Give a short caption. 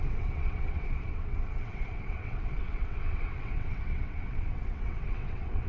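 Steady low rumble of a small boat under way, with wind and water noise.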